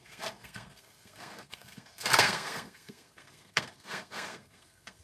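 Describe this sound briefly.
Plastic oil drain pan being slid and shuffled across the ground into position: a series of short scraping sounds.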